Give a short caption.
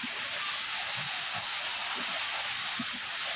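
Vegetables sizzling steadily as they fry in hilsa fish oil in a pan.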